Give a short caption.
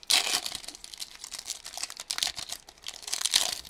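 A foil trading-card pack wrapper crinkling and being torn open.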